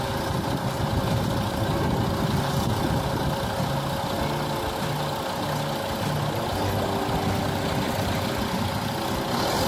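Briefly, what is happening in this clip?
Diesel engine of an XCMG HB37K concrete pump truck running steadily.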